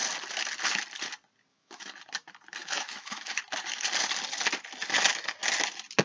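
A handful of small rune charms and stones being shaken and rattled together, a continuous clinking clatter with a brief pause about one and a half seconds in.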